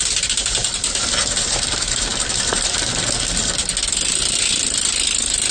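Bicycle freewheel hub ticking in a rapid run of fine clicks, growing a little denser and louder about four seconds in.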